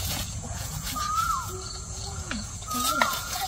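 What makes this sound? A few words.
chicken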